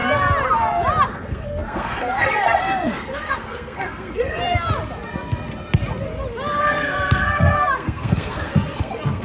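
Players and onlookers calling and shouting to one another, with two sharp smacks of a volleyball being hit, about five and a half and seven seconds in.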